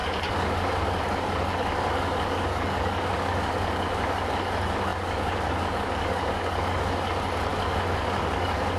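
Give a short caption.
Diesel engine of an ex-military six-wheel-drive fire truck idling steadily.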